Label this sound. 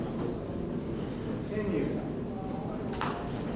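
voice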